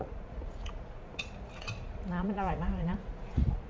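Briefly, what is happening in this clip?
Cutlery and dishes clinking during a meal: scattered small clicks and knocks.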